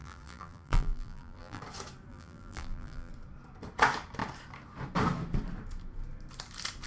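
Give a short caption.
Hockey card packs and a cardboard blaster box being torn open and handled.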